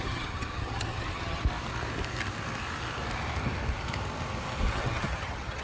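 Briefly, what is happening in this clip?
Athearn Genesis HO-scale ES40DC model locomotive running along sectional track: a steady crackly rolling noise from its motor and wheels, with scattered clicks.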